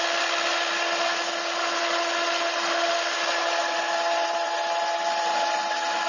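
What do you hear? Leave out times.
Electric motor and 1.85 m rotor of a scale NH-90 model helicopter, hovering and manoeuvring at low height. It makes a steady whine with several held tones over a loud high hiss, and its pitch stays level throughout.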